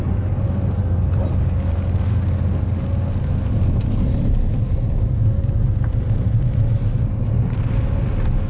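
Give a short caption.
Car interior noise while driving on wet roads: a steady low rumble of engine and tyres.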